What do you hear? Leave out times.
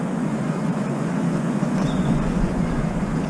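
Steady, loud rumbling background noise, swelling slightly, with a few brief faint bird calls over it.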